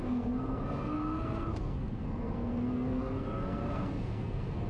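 Nissan GT-R's twin-turbo V6 under full throttle through a titanium midpipe and cat-back exhaust, heard from inside the cabin. The revs climb, drop sharply twice as it shifts up, near the start and about two seconds in, and the engine note falls away about four seconds in as the throttle is lifted.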